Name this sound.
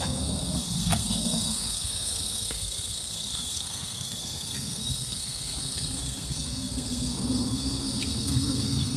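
insects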